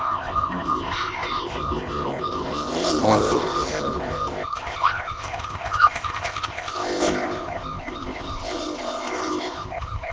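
Police siren in a fast yelp, wailing up and down about four to five times a second, with a car swelling past beneath it about three and a half and seven and a half seconds in.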